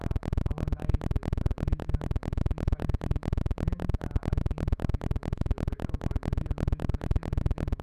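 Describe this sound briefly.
Loud, steady train of rapid, evenly spaced clicks making a harsh buzz with no words heard through it: the audio track is glitching or corrupted.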